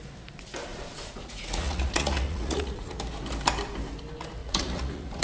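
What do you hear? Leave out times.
Scattered clicks and taps of hands handling wires and plastic miniature circuit breakers in a distribution board.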